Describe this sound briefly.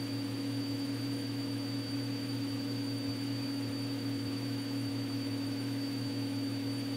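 Cessna 206 Stationair's engine and propeller giving a steady low drone in flight, with a faint thin high whine above it; it does not change.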